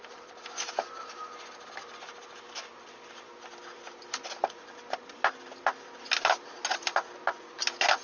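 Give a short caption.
A household clothes iron rubbed along heat-activated veneer edge banding on a round MDF disc, melting the banding's glue.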